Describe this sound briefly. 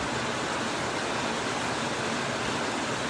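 Heavy rain falling steadily, a dense, even hiss with no breaks.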